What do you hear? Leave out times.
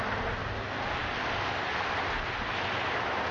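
Car engine running, heard from inside the cabin: a steady hum with a wide rushing noise over it.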